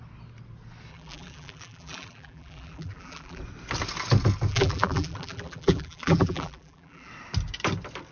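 Knocks, clunks and small rattles of fishing gear being handled in a kayak, in three bunches about three and a half, five and a half and seven and a half seconds in, over a faint low hum.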